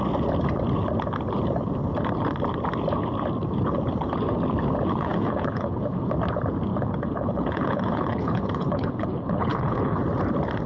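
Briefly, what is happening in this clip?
Wind rushing over a GoPro microphone together with the road noise of a Citibike rolling along a paved path, with frequent small rattles and clicks.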